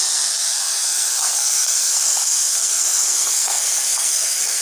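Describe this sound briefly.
Wilesco D14 model stationary steam engine hissing steam steadily.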